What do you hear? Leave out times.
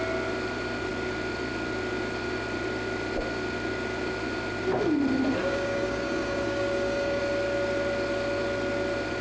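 Small DC motor of a toy drilling rig running steadily, turning a plastic-tube drill pipe in wet sand, with a steady whine.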